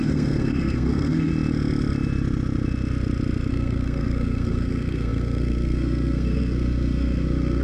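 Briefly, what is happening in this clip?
TaoTao TBR7 motorcycle engine running at a steady cruising speed, heard from on the bike.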